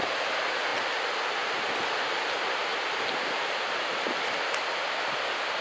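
Steady hiss of ocean surf washing along a beach, even throughout with no single wave crash standing out.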